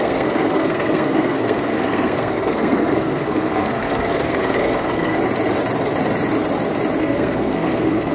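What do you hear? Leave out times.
Small chaff cutter running steadily, its rotating blades chopping green fodder as it is fed in. The machine noise is loud and unbroken.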